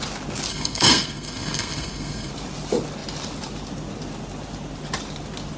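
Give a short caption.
Soft food-handling noises: cooked whole chicken being cut with kitchen scissors and pulled apart by hands in plastic gloves over a foil tray, with scattered small clicks and rustles.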